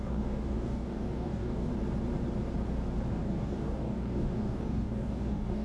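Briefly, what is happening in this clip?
Motor launch's engine running with a steady low drone, heard inside the passenger cabin.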